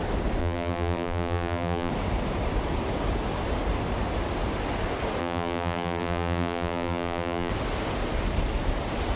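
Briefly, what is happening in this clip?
Ocean surf breaking and washing onto a shore, a continuous hiss of foaming water.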